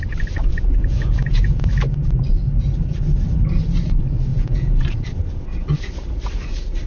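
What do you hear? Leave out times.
Car driving, heard from inside the cabin.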